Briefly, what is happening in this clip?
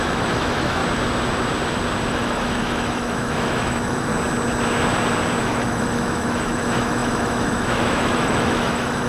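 Bixler 2 model plane's brushless electric motor (Turnigy D2826-10, 1400 kV) spinning an 8x5 pusher propeller in steady cruise, a constant hum with wind rushing over the onboard camera.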